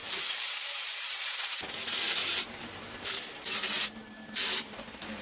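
Grinding on the steel plate of a suit of armour: a steady hiss for about two seconds, then several short grinding passes, each under a second long.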